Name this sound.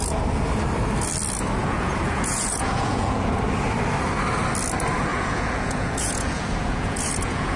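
ratchet wrench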